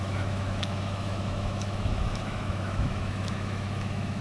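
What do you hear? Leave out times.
A motor vehicle driving along a road at steady speed: a steady low engine hum.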